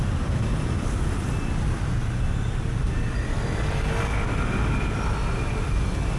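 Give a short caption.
Busy road traffic: motorcycle-sidecar tricycles and cars running past, with a continuous engine and tyre rumble.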